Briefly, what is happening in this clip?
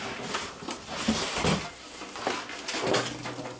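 Unboxing a Ryobi 21-gauge sheet-steel wall cabinet: cardboard flaps scraping and rustling, with irregular knocks from the steel cabinet as it is worked out of the box.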